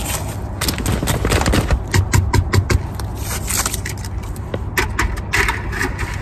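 A person coughing, four sharp coughs in quick succession about halfway through, from choking on a French fry. Rustling and clicking from handling goes on around the coughs.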